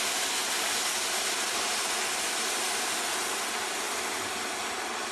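Milk sizzling in a hot non-stick pan over freshly toasted instant oats: a steady hiss that slowly fades toward the end as the milk takes the heat.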